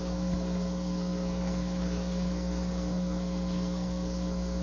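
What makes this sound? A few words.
mains hum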